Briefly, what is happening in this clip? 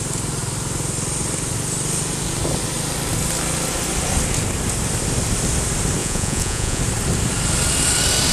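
Motorcycle engine running on the move, heard from the bike, with wind rushing over the microphone.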